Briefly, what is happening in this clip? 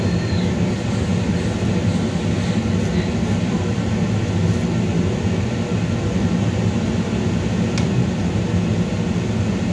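A steady low mechanical hum, with a few faint clicks.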